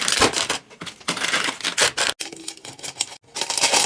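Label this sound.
plastic wrappers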